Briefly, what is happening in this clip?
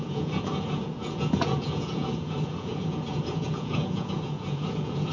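Spatula scraping and tapping lightly around an empty wok.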